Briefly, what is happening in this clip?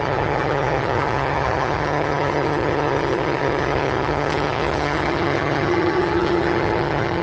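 Leyland Titan double-decker bus's diesel engine running steadily.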